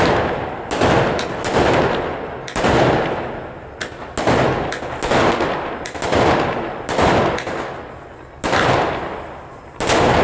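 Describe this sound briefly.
Aerial fireworks going off in rapid succession.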